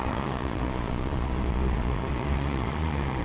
Freiham Bf., München, Deutschland - morning traffic Bodenseestrasse
Dense morning traffic in the Wild-West-Munich